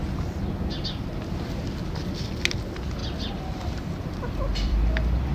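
Young backyard chickens clucking softly as they peck at food, with a few sharp taps. A low rumble rises about four and a half seconds in.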